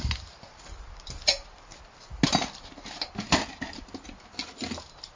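Scattered knocks and clacks, about half a dozen at uneven intervals, from tools and lumber being handled while a wooden hunting stand is built.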